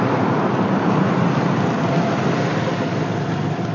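An old sedan and a military truck running on a dirt track, with steady engine and road noise as they drive up and pull to a stop, easing a little toward the end.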